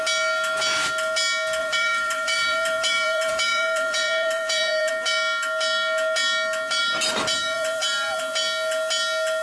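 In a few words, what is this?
steam whistle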